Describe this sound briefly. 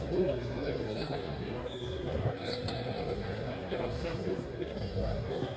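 A basketball game in a large echoing gym: a ball bouncing on the hardwood court amid players' voices, with several short high squeaks scattered through.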